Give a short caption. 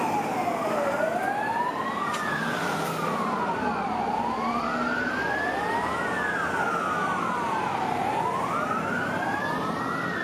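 Sirens of a convoy of fire engines driving past.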